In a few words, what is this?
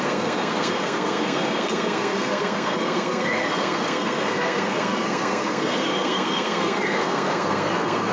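excavator engine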